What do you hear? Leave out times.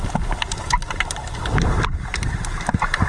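Water splashing and gurgling as a person gets into the sea and moves through it.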